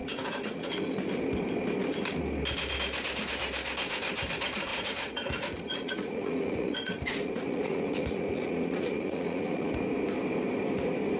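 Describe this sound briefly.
Hand hammer striking a hot railroad spike on a steel anvil.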